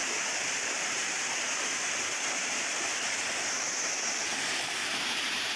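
Shallow stream water rushing and splashing down a sloping rock slab in a small cascade, a steady, unbroken rush.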